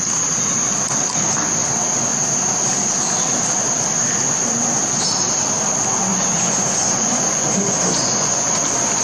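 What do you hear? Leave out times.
Steady, high-pitched drone of forest insects, one unbroken tone.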